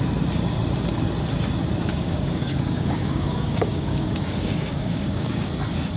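Steady high-pitched drone of an insect chorus, with one sharp click about three and a half seconds in.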